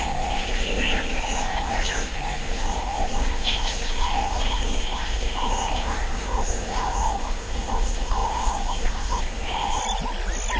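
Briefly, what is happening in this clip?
Frogs and insects calling in the bush at dusk: a steady, evenly repeated low pulsing call and a faster high ticking.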